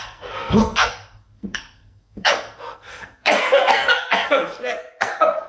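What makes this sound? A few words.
cough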